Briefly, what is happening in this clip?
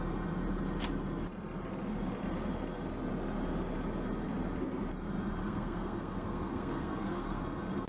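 Steady low roar of an airliner cabin in flight, the Boeing 777-200ER's engines and airflow, heard inside the lavatory.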